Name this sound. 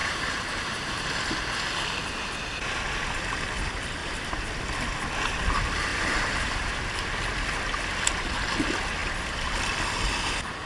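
river water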